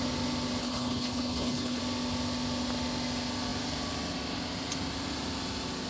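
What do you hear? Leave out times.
Thermo King clip-on diesel generator set running steadily: an even mechanical rush with a faint constant hum.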